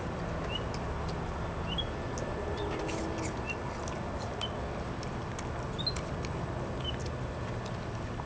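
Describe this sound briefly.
Capuchin monkey eating an apple: occasional sharp clicks and crunches of chewing and handling the fruit, over a steady low background hum with short high chirps scattered throughout.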